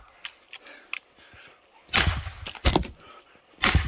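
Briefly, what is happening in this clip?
Tuatahi work axe chopping into an old, semi-dry, partly frozen sugar maple log.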